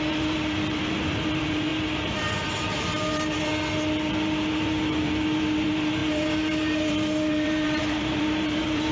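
Mergen CNC wood router running, its spindle giving a steady whine with overtones over a constant hiss.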